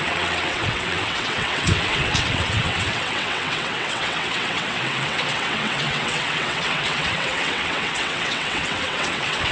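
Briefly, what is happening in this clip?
Heavy rain falling steadily: a dense, even hiss of rain hitting wet ground, puddles and leaves, with a few sharp drop ticks.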